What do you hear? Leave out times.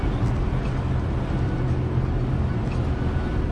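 Steady engine and tyre noise of a car cruising on a highway, heard from inside the cabin as an even low rumble with a faint steady hum.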